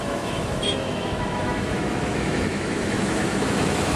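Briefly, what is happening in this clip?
A procession of light-decorated tractors driving past one after another on a wet road, diesel engines and tyres passing, with their horns tooting several times.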